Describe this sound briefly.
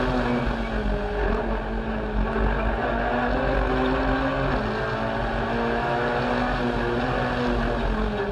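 Citroën C2 R2 Max rally car's 1.6-litre four-cylinder engine, heard from inside the cabin, driven hard along a stage: the engine note climbs and drops again and again as it accelerates and shifts.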